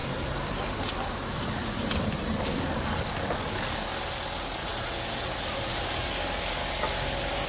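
A motor vehicle's engine running with a steady low rumble, heard in outdoor street ambience.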